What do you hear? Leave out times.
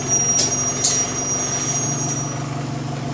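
Bus engine running with a steady low drone, heard from inside the bus, an engine with an exhaust leak.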